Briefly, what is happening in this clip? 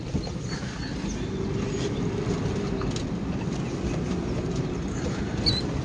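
Vehicle rolling slowly along a gravel road, heard from inside the cab: a steady low rumble of tyres on gravel and the engine, with a few small knocks.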